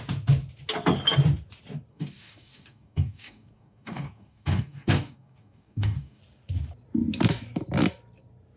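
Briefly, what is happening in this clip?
Irregular knocks and clunks of metal tools and parts being handled and set down at a metal lathe, coming in clusters with short quiet gaps between.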